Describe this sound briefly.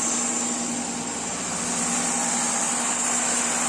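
Sonalika tractor's diesel engine running at a steady speed.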